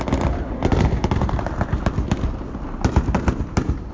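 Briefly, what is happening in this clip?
Fireworks display going off: rapid, overlapping bangs and crackles with no break.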